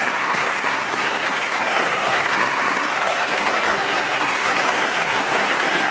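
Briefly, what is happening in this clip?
Audience applauding steadily, a dense, continuous clapping that holds its level throughout.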